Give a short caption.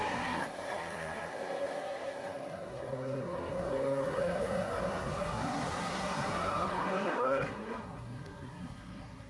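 Several high-performance car engines in turn, revved hard and accelerating, the engine pitch repeatedly rising and falling, with one long rising pull through the revs late on.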